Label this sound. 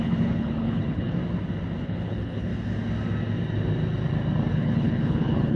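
vehicle engine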